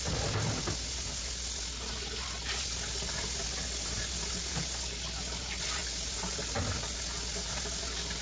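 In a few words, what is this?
kitchen tap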